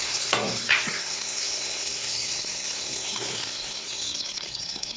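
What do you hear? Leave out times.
VEX robotics motor driving a train of plastic spur gears and a wheeled axle, giving a high mechanical whine. The whine sinks in pitch and fades as the drive slows.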